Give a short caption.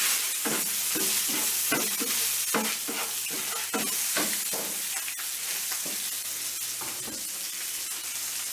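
Thin slices of beef sizzling in oil in a frying pan, with metal tongs clicking and scraping against the pan as the pieces are turned.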